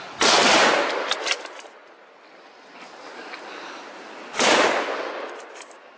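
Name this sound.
rifle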